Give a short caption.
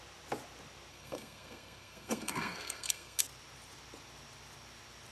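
Hand-tool handling sounds at an inverter's wiring terminal block: a screwdriver and a stripped wire rustling and clicking, with a few sharp clicks.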